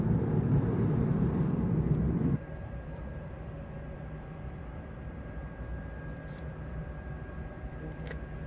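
Cargo ship's deck crane machinery running steadily as it holds a tween-deck panel aloft: a loud low rumble that drops suddenly about two and a half seconds in to a quieter steady hum with a thin high whine.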